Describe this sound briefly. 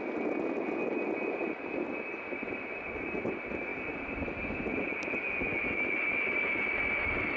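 Ilyushin Il-76 four-engined jet freighter on final approach and landing.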